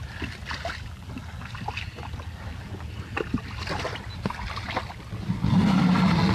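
Someone wading through shallow river water beside a boat: sloshing steps with scattered knocks and clicks, and a louder spell of splashing about five and a half seconds in.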